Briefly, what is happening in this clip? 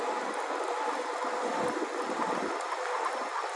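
Yamaha YPJ-TC electric-assist bike being ridden: a steady whine from its assist motor over road and wind noise.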